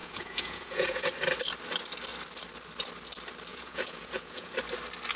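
Monitor lizard chewing roaches: irregular small crunches and crackles as it bites down on the insects' shells.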